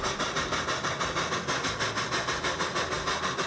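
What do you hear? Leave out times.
A steam locomotive running at speed, its exhaust beating in a rapid, even rhythm of chuffs.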